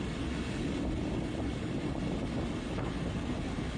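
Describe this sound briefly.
Wind rumbling on the microphone of a phone carried on a moving motorcycle, with the motorcycle running underneath; the rumble swells and dips unevenly.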